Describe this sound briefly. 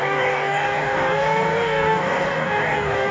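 FPV racing quadcopter's motors and propellers whining steadily.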